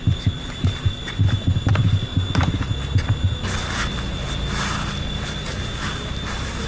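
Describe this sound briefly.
Footsteps and handling noise from someone walking with a handheld gimbal camera. First comes a quick irregular run of dull low thumps, as on wooden steps.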